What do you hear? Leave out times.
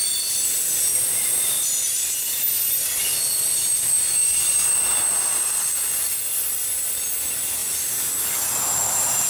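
Intermodal freight train's trailer and double-stack container cars rolling past, a steady rumble of steel wheels on rail. High-pitched wheel squeal comes and goes throughout.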